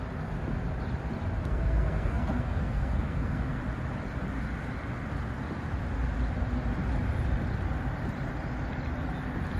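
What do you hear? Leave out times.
Outboard motors of small motorboats running as the boats pass across the bay: a steady low drone that swells a few times.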